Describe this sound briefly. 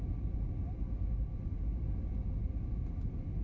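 Airbus A320 cabin noise during the descent: a loud, steady low rumble of the engines and rushing air, with a faint steady whine above it.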